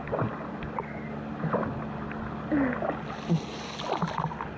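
Swimming-pool water lapping and small splashes close to the camera as a child paddles in arm floats, with a few short, faint voice sounds.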